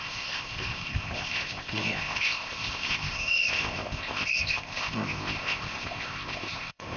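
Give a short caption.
Sailing yacht under way: water rushing along the hull with a steady low hum.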